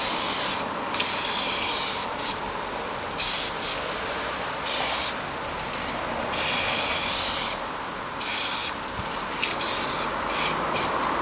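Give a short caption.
Aerosol spray paint cans hissing in many short, stop-start bursts as graffiti is sprayed onto a wall.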